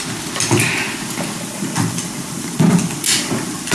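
Tarot cards being handled and laid down on a wooden table: a few faint ticks, then several louder short taps in the last second or so.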